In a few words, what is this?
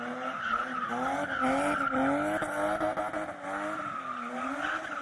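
car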